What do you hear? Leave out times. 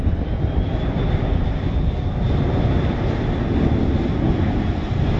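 Boeing E-6B Mercury's four CFM56 turbofan jet engines on the landing rollout.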